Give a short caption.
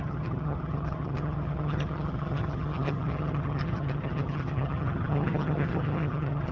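Motorbike engine running steadily at cruising speed under the hiss of heavy rain and tyres on a wet road, with many raindrops ticking against the camera.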